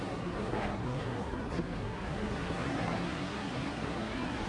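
Small waves washing steadily onto a sand beach, with wind rumbling on the microphone.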